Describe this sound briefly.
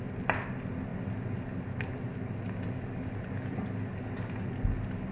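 Food sizzling in a cooking pot, with a few sharp clicks of a utensil against the pot and a steady low hum underneath.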